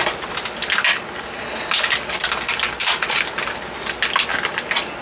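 Irregular clicks and crinkling of small plastic toy parts and packaging being handled, in loose clusters about a second apart.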